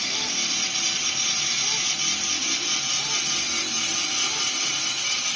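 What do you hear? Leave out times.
Handheld angle grinder running under load, its disc grinding into the steel of a truck's rear axle housing with a steady, high, hissing screech.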